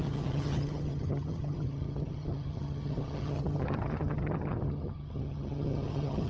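Small motorcycle engine running steadily while riding, its low hum continuous, with a brief dip in loudness about five seconds in.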